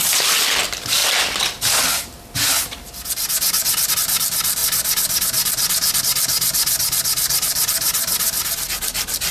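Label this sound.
file and sandpaper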